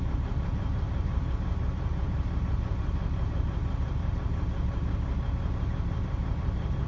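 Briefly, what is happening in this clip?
Vehicle engines idling steadily, heard from inside a car: a low, unchanging drone.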